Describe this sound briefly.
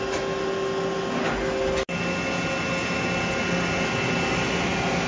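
Mazak Integrex 40 CNC turning center running under power.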